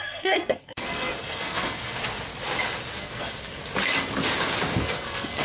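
Plastic shopping bags rustling and crinkling as they are carried and handled, with a dull thump about a second before the end.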